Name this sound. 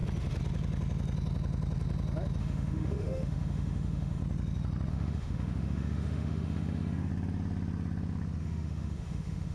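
motorcycle engine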